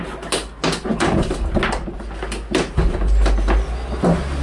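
Handling noise in a small enclosed van body: about half a dozen sharp knocks and clunks as electric hook-up cable and its reel are moved about on the floor, over a low rumble.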